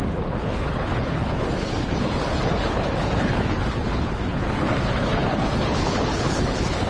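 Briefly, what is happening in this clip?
Wind noise buffeting a helmet or action camera's microphone during a fast descent on a groomed ski run.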